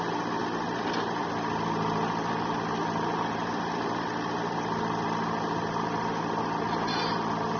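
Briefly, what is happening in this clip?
Diesel engines running steadily: a JCB 3DX backhoe loader working its backhoe arm to load soil, with a tractor idling alongside. A few faint clanks come now and then.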